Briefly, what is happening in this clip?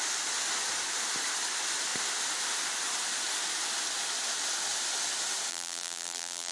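Small waterfall spilling over stepped rock ledges into a creek pool: a steady rushing hiss of falling water.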